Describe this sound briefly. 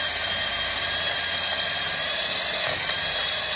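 Kutan 1800 W electric diamond core drill running steadily under load as its core bit cuts into a wall, a continuous motor whine with a slightly wavering high tone.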